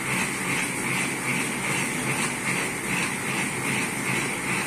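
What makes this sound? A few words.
lamination machine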